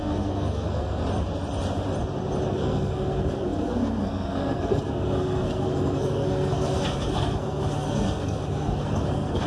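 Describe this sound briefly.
Passenger-cabin noise of a 2015 New Flyer XN40 compressed-natural-gas city bus: its Cummins Westport L9N engine running steadily under road and body noise.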